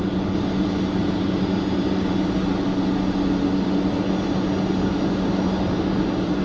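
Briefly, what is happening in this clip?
Steady, unbroken drone of jet aircraft on an airport ramp heard from inside a vehicle cabin: a low hum with fainter whining tones above it, holding level throughout.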